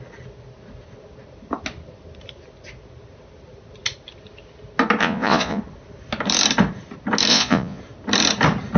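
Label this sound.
ratchet wrench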